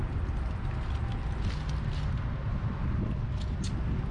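Wind buffeting the microphone: a steady low rumble, with a few faint clicks now and then.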